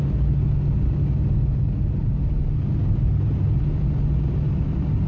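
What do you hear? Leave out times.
Engine and road rumble inside the cabin of a Soviet/Ukrainian-built car driving on a rough road.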